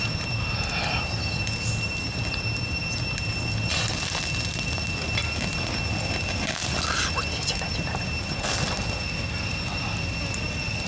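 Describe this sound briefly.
Small wood fire crackling and popping, with scattered sharp pops.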